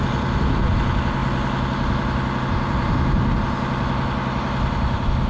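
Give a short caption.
Diesel engine of a narrow-gauge locotracteur (small shunting locomotive) running steadily.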